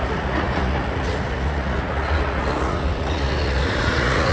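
Street traffic with a heavy dump truck's diesel engine rumbling, growing louder as it draws near toward the end.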